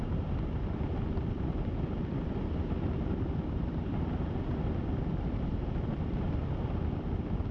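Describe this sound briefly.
Helicopter in steady flight: a loud, unchanging drone of rotor and engine noise, heaviest in the low range.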